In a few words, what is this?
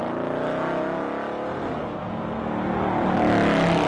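car exhaust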